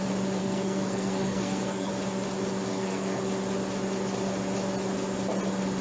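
Steady electrical hum, with a couple of faint light taps late on.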